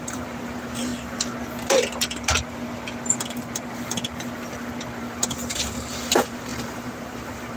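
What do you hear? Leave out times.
Scattered light clicks and knocks, about half a dozen at uneven intervals, from the phone being handled and the person shifting about, over a faint steady hum.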